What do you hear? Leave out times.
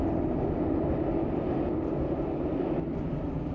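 ATR 72-600's twin Pratt & Whitney PW127 turboprop engines and propellers running as the airliner rolls out along the runway after landing.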